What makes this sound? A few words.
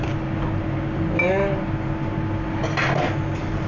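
kitchen knife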